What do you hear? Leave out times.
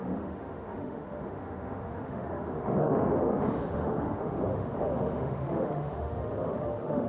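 Thunder from a thunderstorm rumbling in long rolls.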